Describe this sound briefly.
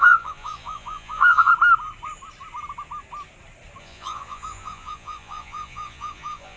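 Zebra dove (local perkutut) cooing.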